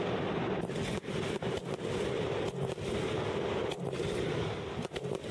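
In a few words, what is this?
fireworks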